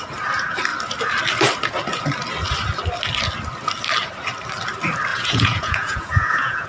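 Wire hand whisk scraping and clicking irregularly against a plastic mixing bowl as it stirs thick cake batter, with a few dull knocks toward the end.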